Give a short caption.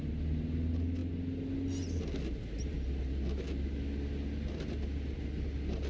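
Car cabin while driving in the rain: a steady low engine and road rumble with a humming tone over it, and now and then the short swish of the windscreen wipers across wet glass.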